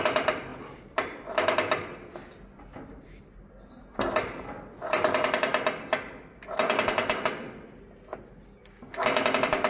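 Rolling shutter's sprocket-and-chain drive clattering in rapid metallic ticks, about ten a second, in six short bursts of about a second each with pauses between.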